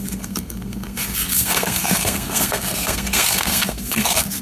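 Paper pages of a thick parts catalog in a three-ring binder being turned by hand: a run of rustles and sharp flaps, loudest around three and a half to four seconds in.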